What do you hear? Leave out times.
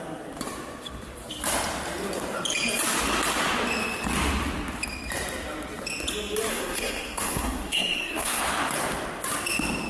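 Badminton rally.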